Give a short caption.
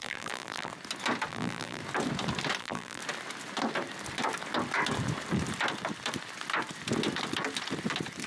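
Hail and rain coming down in a thunderstorm: a steady hiss of rain with frequent, irregular sharp knocks of hailstones striking, going on throughout.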